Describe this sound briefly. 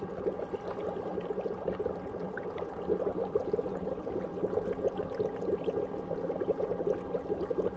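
Steady trickling, running water with a fine crackling texture.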